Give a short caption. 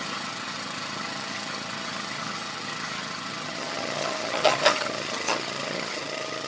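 Small gas engine of a Huskee 35-ton hydraulic log splitter running steadily.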